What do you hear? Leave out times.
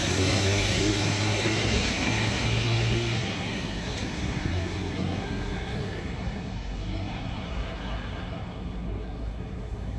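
Road traffic on a wide city street: vehicle engines running.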